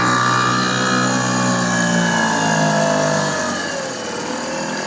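Yamaha 2 hp outboard motor running under way, its note falling gradually and dropping lower about three and a half seconds in as the engine slows.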